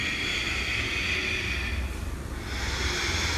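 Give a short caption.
A woman's breathing, faint: two long breaths.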